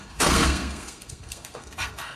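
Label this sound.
door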